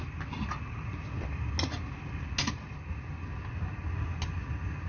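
Metal spoon knocking and scraping against an aluminium wok while stirring a simmering stew, a few sharp clinks spaced about a second apart over a low steady hum.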